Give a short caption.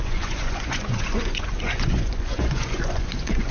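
Wind buffeting the microphone over a steady rumble of a small boat at sea, with scattered knocks and rattles as rope-mesh lobster pots are handled and stacked on deck.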